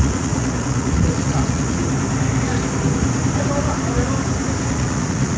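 Steady low rumble of outdoor background noise, with faint voices in the background.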